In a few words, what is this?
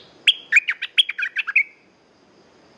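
bulbul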